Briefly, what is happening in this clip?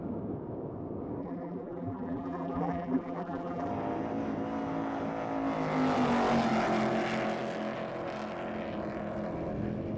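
Twin Mercury Racing 900SC supercharged V8s of a 42-foot MTI catamaran making a flyby at about 115 mph. The first stretch is a low, noisy rumble.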